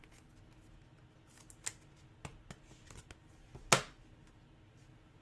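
Trading cards and their packaging being handled on a wooden desk: a scattering of light clicks and taps, the sharpest about four seconds in.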